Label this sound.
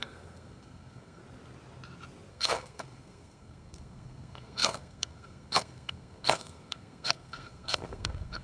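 ferro rod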